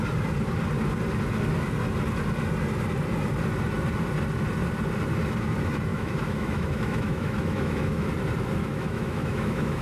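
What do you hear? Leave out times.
New Holland CR9.90 combine harvester running steadily under load while harvesting rice.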